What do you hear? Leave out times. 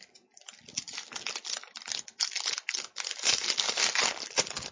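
Foil wrapper of a Pokémon Evolutions booster pack being crinkled and torn open by hand, after a few light clicks of cards being handled.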